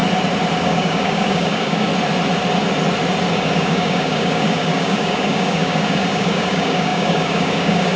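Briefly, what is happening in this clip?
Power XL air fryer running at 370 °F mid-cook, its fan giving a steady whir with a strong low hum.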